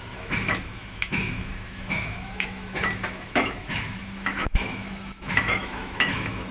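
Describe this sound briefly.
A metal spatula scrapes and clinks irregularly against a small metal kadai as peanuts are stirred and turned, with a faint sizzle of them frying in ghee underneath.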